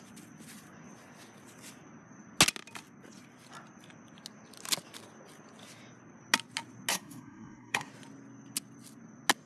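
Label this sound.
cracks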